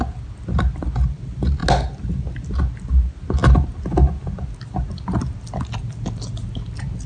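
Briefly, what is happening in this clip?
A dog gnawing on a large bone: irregular crunching and scraping of teeth on bone, with sharper cracks now and then.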